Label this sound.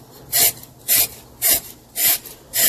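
wire brush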